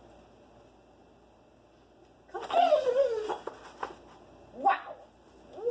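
A dog's vocal cry, loud and drawn out for about a second and falling in pitch, coming about halfway through, then two short, sharper calls near the end.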